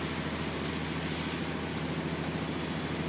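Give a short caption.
Sawmill running steadily as it saws a large trembesi log: an unbroken engine drone with a low hum and a hiss over it, holding level throughout.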